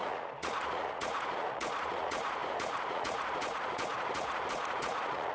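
A 9mm SIG Sauer P365 X Macro Comp pistol fired in a fast string of about a dozen shots, roughly two a second, with echo ringing between them.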